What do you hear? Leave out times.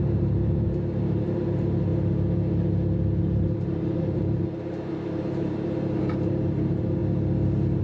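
DB Class 612 RegioSwinger diesel multiple unit heard from inside the passenger compartment while running, with the steady drone of its underfloor diesel engines over a low rumble from the running gear. The low rumble eases briefly a few times.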